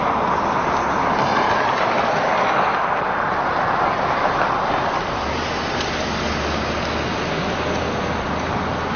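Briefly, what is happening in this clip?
Road traffic going past.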